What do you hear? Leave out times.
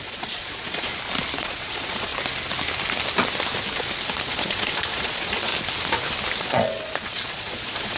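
Rain falling steadily, with scattered knocks and clunks as a heavy wet-vacuum canister on a wheeled dolly is moved and handled.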